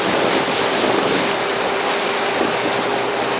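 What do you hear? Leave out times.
Boston Whaler Montauk under way: its outboard motor running steadily with a constant hum, under a steady rush of wind on the microphone and water along the hull.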